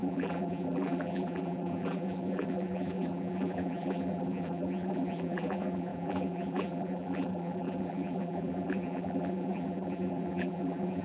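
Chewing of a mouthful of crunchy toasted corn nuggets: short, irregular crunches every half second or so, over a steady electrical hum.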